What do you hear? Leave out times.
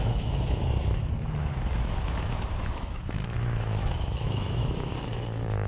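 Wind buffeting the microphone over the hiss and scrape of 27 m-radius alpine skis carving down packed snow, the noise swelling and easing from turn to turn.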